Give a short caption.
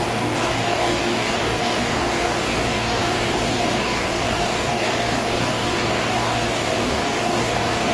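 A CAF-built metro train standing at the platform with its doors open, its air-conditioning and auxiliary equipment running with a steady hum and whir. Several steady tones run under the noise, with no change.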